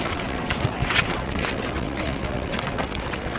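Footsteps of several people walking on a gravel path, scuffing irregularly over a steady low rumble on a handheld microphone.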